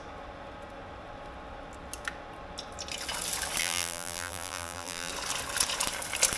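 A sharp click, then from about three seconds in a dense crackling sizzle that grows louder: eggs frying in hot oil in a pan.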